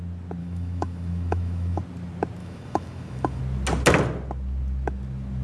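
A woman's footsteps on a hard tiled floor as she walks in carrying a tray, about two even steps a second, with a brief louder noise about three and a half seconds in.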